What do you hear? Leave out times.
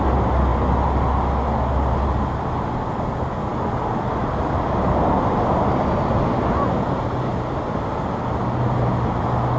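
Steady road traffic noise.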